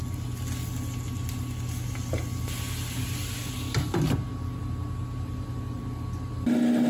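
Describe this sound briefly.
Kitchen cooking sounds: a low steady hum with a handful of sharp knocks against a cutting board during knife prep.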